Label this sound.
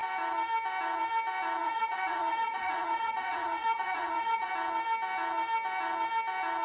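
electric guitar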